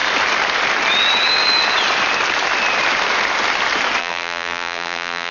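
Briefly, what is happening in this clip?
Audience applauding steadily, with several long, high whistles over the clapping that drop in pitch as they end.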